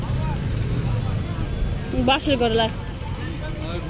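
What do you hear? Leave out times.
Street ambience: a steady low rumble of road traffic under people's voices.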